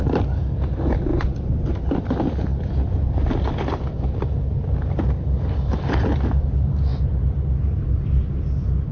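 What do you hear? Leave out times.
Steady low rumble of wind on the microphone.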